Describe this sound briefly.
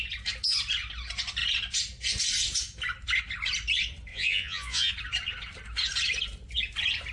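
A flock of budgerigars chattering as they feed.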